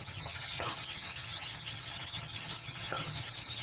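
Chopped onions, garlic, ginger and green chilli sizzling in hot oil in a kadhai as they brown for a tadka. A metal spatula stirring them clicks a few times against the pan.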